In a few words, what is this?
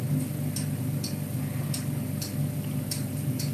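ticking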